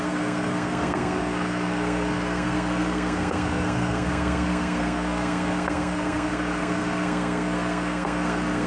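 Steady hiss and hum of an archival NASA mission-audio radio channel with nobody transmitting, broken by a faint click about every two and a half seconds.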